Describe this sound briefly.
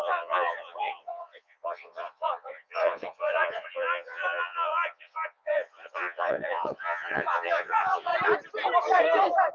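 Indistinct voices talking and calling almost continuously, with short pauses.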